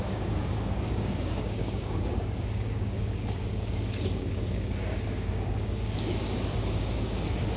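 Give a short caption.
Wind buffeting the microphone in a steady low rumble, over sea surf washing against rocks.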